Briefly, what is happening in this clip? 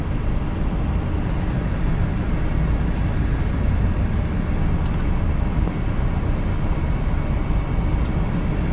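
Bus engine running, heard from inside the passenger cabin.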